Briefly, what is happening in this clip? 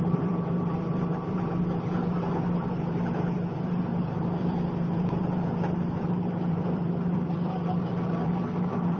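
PE plastic film agglomerator running: its motor and spinning cutter blades give a loud, steady drone with a steady low tone as plastic film is fed into the drum.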